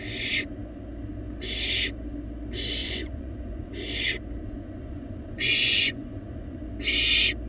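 Young barn owl giving its rasping, hissing begging call (the 'snore'): six breathy hisses of about half a second each, roughly one a second, the last two the loudest. A steady low electrical hum runs underneath.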